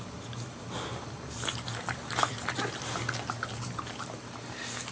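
Mother dog chewing and licking, a run of short wet clicks, over a steady low hum.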